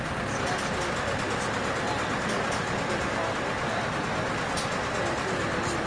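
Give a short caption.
Steady engine noise from the heavy haulage equipment moving the steel bridge span, with indistinct voices in the background.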